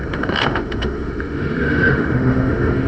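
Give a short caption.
A pickup truck burning.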